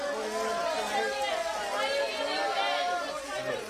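Crowd chatter: many voices talking and calling out over one another at once, with no single voice standing out.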